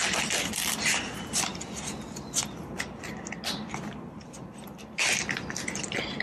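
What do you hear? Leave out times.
Paper cash envelopes and plastic binder pages rustling and crinkling as they are handled and flipped, with scattered soft clicks.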